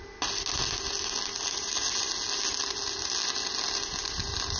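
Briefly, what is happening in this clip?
Stick (arc) welding of square steel tube.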